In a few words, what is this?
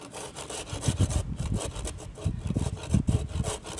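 hand saw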